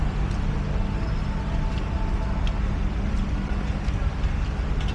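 Steady low rumble of a bus's diesel engine idling close by, over a haze of traffic noise on a wet street. A few faint clicks are scattered through it.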